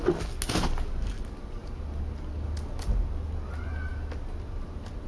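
Soaked willow rods clicking and creaking as the end of a rod is worked and tucked into the woven spiral of a small willow basket, with a few sharp clicks just under a second in and scattered lighter ones after.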